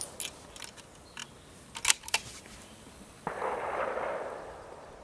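A run of small mechanical clicks from a compact camera's zoom and handling. Then, about three and a half seconds in, a single shot from a Sauer 200 STR bolt-action rifle, its report followed by a fading echo lasting over a second.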